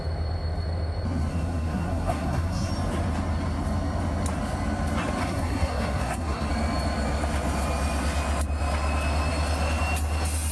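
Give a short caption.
A steady low rumble.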